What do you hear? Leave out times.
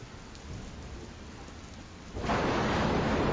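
Thunderstorm: rolling thunder rumbles.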